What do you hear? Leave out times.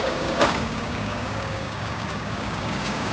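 Crane Carrier (CCC) automated side-loader garbage truck.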